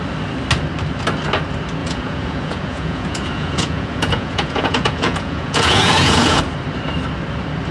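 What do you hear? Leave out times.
Hand tools clicking and knocking on the plastic steering column of a 1999 Chevy Blazer as the column trim bolts are worked loose.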